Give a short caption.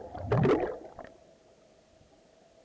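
Water heard by a GoPro as it plunges into a river pool.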